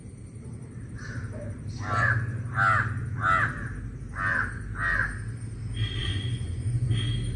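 A crow cawing: a run of about five harsh caws in quick succession through the middle, then two fainter, higher calls near the end.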